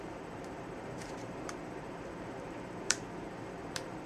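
Fingers picking at tape and plastic wrapping on a packaged comic: a few small sharp clicks over a steady hiss, the sharpest about two and a half seconds in and another just after four.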